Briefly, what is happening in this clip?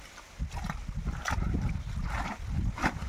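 Live fish being released from a sack into shallow pond water: a series of irregular splashes as they are tipped and dropped in and flap away, over a steady rumble of wind on the microphone.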